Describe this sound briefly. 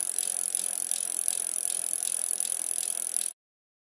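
Car cabin noise while driving: steady road and tyre hiss with a fast, regular rattling tick.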